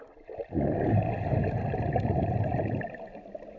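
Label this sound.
water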